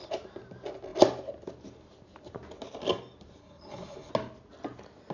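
A cardboard camera box being opened by hand: irregular taps and clicks of the lid and inner flaps, the loudest a little over half a second in and again about two and a half seconds in.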